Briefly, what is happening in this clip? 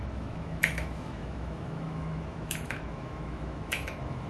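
Mechanical keycaps on a Divoom Ditoo Plus clicking as they are pressed one at a time to steer a Snake game, about nine sharp clicks at uneven intervals over a low steady background hum.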